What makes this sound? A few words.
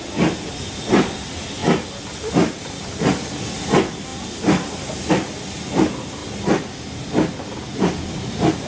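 steam locomotive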